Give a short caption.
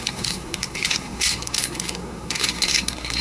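Fingers handling a small hard plastic birdcage toy: irregular clicks, taps and rubbing of the plastic bars, hinged cage halves and hanging chain as it is turned over and opened.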